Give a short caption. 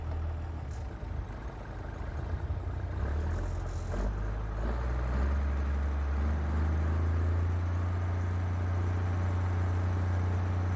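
A farm tractor's diesel engine runs steadily while driving with wagons.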